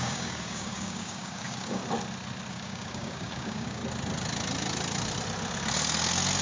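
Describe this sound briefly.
David Brown 990 tractor's four-cylinder diesel engine running as the tractor is driven, with the engine speed rising and falling a few times.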